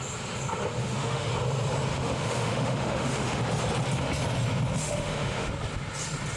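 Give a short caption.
Diesel railcar train passing on the track.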